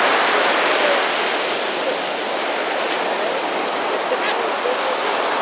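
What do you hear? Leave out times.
Ocean surf breaking on the beach.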